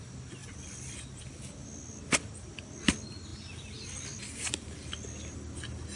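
A serrated Root Slayer shovel digging into root-filled soil, with two sharp chops a little under a second apart, about two and three seconds in, over steady low background noise.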